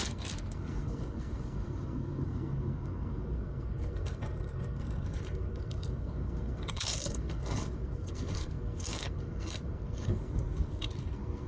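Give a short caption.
Bursts of crinkling and rustling as a white paper takeout bag is opened and the food is handled, coming in scattered clusters over the steady low rumble of the moving train.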